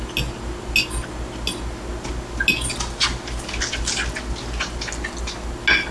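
A person eating with a fork: quiet chewing and small clicks of the fork against a plate, with one sharper click about five and a half seconds in, over a faint low hum.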